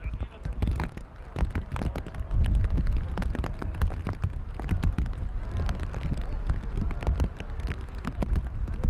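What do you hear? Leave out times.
Rain with gusts of wind rumbling on the microphone.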